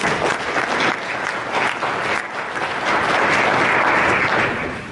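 Audience applauding: a few separate claps at first, swelling to full applause about three to four seconds in, then dying away near the end.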